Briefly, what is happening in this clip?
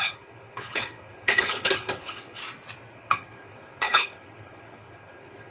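A slotted stainless steel spatula stirring minced pork and eggplant in a stainless steel frying pan.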